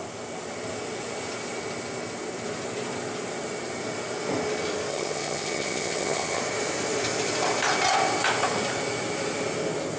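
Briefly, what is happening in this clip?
Abrasive chop saw cutting 2x4 steel tubing to length.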